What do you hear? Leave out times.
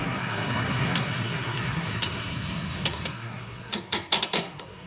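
Hammer tapping a steel punch to bend the locking tabs over the muffler mounting bolts on a Briggs & Stratton engine.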